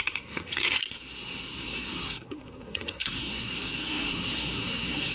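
Camera zoom motor whirring in two stretches, the second starting and ending with a sharp click, after a few quick handling clicks at the start.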